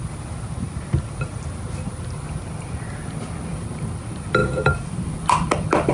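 A spatula clinking against a glass jar and stoneware mixing bowl while thick abrasive paste is scooped: a short scrape, then four quick sharp clicks near the end.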